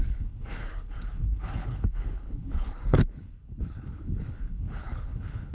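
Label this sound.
breathing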